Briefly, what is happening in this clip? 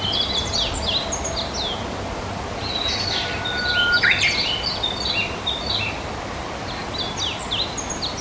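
Several small songbirds singing at once in a chorus: overlapping high phrases of chirps, short whistles and quick up-and-down notes, coming one after another with short gaps.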